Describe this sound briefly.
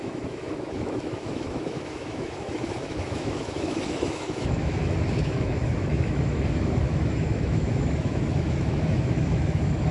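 A large ship passing close, its engines giving a steady hum over water washing along the hull.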